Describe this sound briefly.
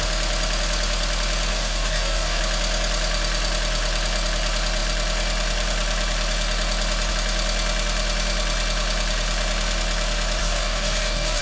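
Rebuilt VW 1.8T turbocharged four-cylinder engine starting on its first run after the rebuild: a few faint clicks.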